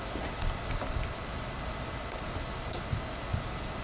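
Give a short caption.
Computer mouse clicks: a handful of short, sharp clicks at uneven intervals.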